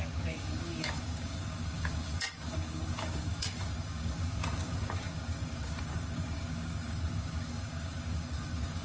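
A wooden spatula stirs and scrapes chunks of young jackfruit in a nonstick wok as they fry, with sharp taps against the pan mostly in the first half. A light sizzle sits over a steady low hum.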